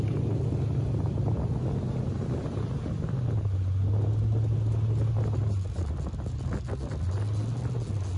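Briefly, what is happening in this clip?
Motorboat engine running under way, with wind and water noise.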